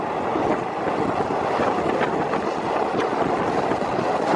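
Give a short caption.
Wind rushing past an open carriage window of a moving passenger train, mixed with the steady running noise of the wheels on the rails as the train gathers speed.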